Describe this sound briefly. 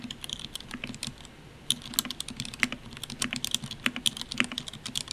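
Continuous typing on a Duck Octagon v2 mechanical keyboard with lubed 65 g Vintage Black linear switches and GMK keycaps: a fast, irregular stream of keystrokes with a few short lulls.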